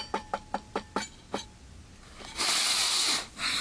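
About seven quick light clicks in the first second and a half, then a long, heavy sigh from an elderly man leaning back in his chair.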